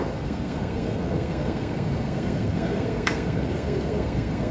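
Steady noise of a commercial kitchen's gas burner and ventilation under a pan of stir-fry, with a metal ladle clinking against the pan twice at the start and once about three seconds in.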